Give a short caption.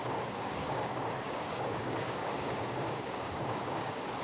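Container freight train running across a railway bridge, its last wagons passing and the rumble fading steadily as it pulls away, with a few separate sharp clicks along the way.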